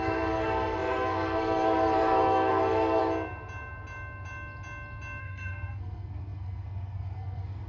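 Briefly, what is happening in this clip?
Diesel freight locomotive horn sounding the grade-crossing signal as the train approaches: two long blasts, a short one.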